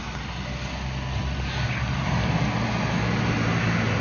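Engines of snowplows, a small front-blade plow tractor and a plow truck, running as they clear a snowy street, a steady low hum that grows louder from about a second in as they come closer.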